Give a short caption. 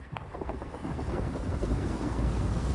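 A car driving through a shallow stream crossing: water splashing and spraying against the wheels and underbody over a deep rumble, heard from inside the car.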